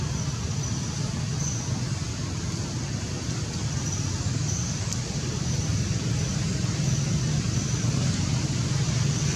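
Steady low rumbling noise, even in level throughout, with a faint high thin hiss above it.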